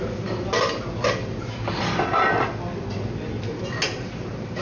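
A utensil knocking and scraping against a nonstick frying pan while sliced onion, peppers and mushrooms are stir-fried: a handful of short sharp clinks, the busiest about two seconds in, over a steady low hum.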